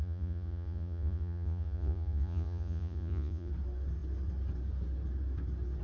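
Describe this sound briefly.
Kobelco amphibious excavator's diesel engine running steadily under work, heard from the operator's cab as a loud, even low rumble, with a fainter higher hum that comes and goes.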